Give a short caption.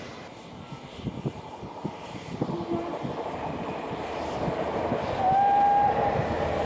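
Small steam saddle-tank engine shunting.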